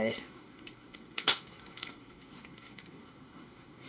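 A short hum from a man's voice at the start, then one sharp crinkle of paper being handled about one and a half seconds in, followed by a few faint ticks.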